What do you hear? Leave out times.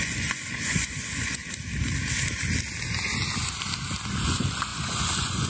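Campfire burning with an irregular crackle under an even hiss.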